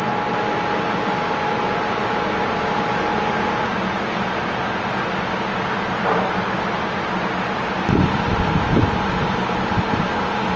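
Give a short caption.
Steady outdoor background hum and rush.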